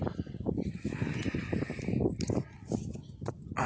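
Wind buffeting the phone's microphone, an uneven low rumble that keeps rising and falling in gusts.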